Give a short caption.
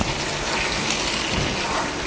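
Thick chicken curry sizzling steadily in a nonstick frying pan as it is stirred with a wooden spatula, with a few soft scrapes of the spatula.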